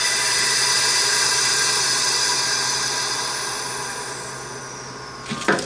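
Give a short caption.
Avid Armor chamber vacuum sealer's pump running steadily as it draws the air out of the chamber around a foil bag.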